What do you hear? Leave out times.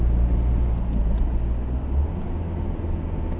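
Car driving on the road, a steady low engine and road rumble whose pitch shifts a few times.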